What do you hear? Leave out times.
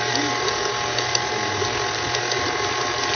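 Electric stand mixer running at a steady speed, its motor and gears whirring as the flat beater churns eggs into creamed butter-and-sugar cookie dough in a steel bowl.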